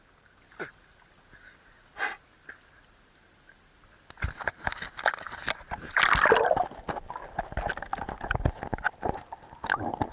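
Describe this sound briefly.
Sea water sloshing and gurgling around a camera at and below the surface, muffled, with many sharp clicks and knocks.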